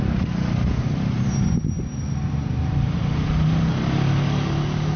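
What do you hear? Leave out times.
Diesel locomotive hauling a rolling-stock transfer train, approaching slowly with a low engine rumble mixed with road traffic noise at the level crossing.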